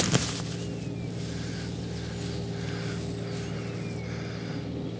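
A pitching wedge striking a golf ball off the turf: one sharp crack about a quarter of a second in. A steady low hum runs underneath.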